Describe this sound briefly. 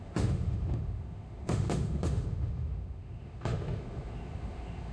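Aerial fireworks going off.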